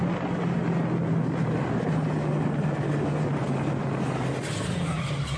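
Motorcycle engine running at a steady speed while riding, with wind and road noise over it.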